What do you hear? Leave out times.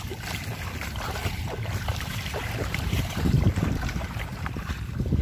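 Wind buffeting the microphone.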